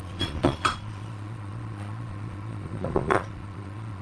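Light metallic clinks and knocks as the keel-stepped aluminium mast is guided out through the hole in the deck, its foot knocking against the mast collar. There are three knocks in the first second and two more about three seconds in, over a steady low hum.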